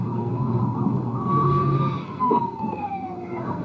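Police car siren from a film soundtrack playing in the room, heard faintly: a steady wail that, about two seconds in, falls in pitch as the police cars pass.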